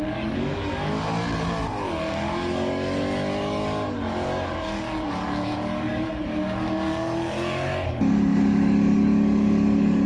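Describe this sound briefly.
Car engine held at high revs during a smoky burnout and donuts.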